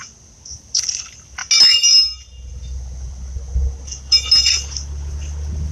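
Steel pitching horseshoes clanking as they are picked up from the pit. There are three ringing clinks: one about a second in, a louder one just under two seconds in, and another about four and a half seconds in.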